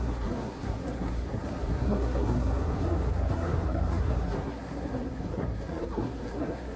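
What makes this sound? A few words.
wind, boat engine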